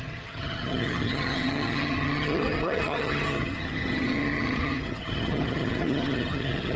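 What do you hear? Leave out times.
Adventure motorcycle engine running at low road speed on a gravel track.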